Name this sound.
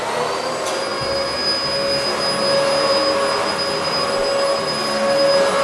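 vacuum cleaner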